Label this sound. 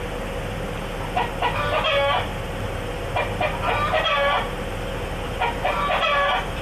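chicken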